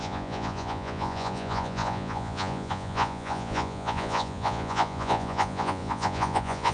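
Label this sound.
horse hooves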